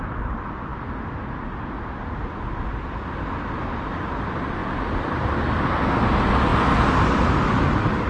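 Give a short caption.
Road traffic.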